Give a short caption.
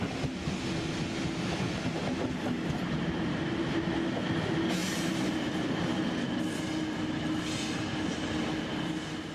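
Double-deck regional passenger train rolling past slowly along the platform, its wheels clattering over rail joints and points with high squealing and a steady low hum underneath.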